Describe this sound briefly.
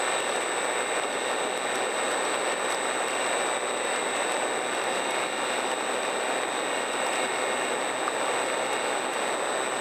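RC model plane in flight, heard from the camera carried on board: a steady, loud drone of the motor and propeller mixed with rushing air.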